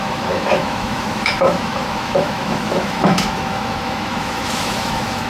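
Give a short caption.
Scattered metal clicks and clunks as the hex drive shaft carrying the friction wheel is worked loose and slid out of a Power Smart DB7659A snowblower's frame by hand.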